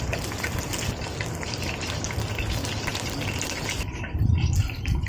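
Battered fish deep-frying in oil in a camp oven: a steady sizzle with many small crackles and pops. The sizzle briefly drops away about four seconds in.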